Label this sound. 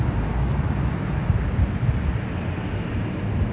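vehicle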